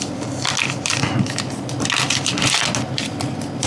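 Crinkly plastic wrapper being crumpled and pulled open by hand: a faint scatter of crackles, loudest a little before the three-second mark.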